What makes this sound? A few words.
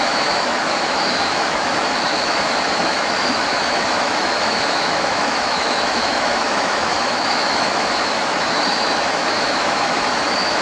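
stream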